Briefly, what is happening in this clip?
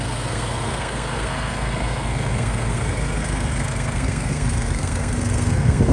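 Two gasoline snow blowers running under load, chewing through deep snow and throwing it, with a steady engine drone. Low gusts of wind buffet the microphone a few times.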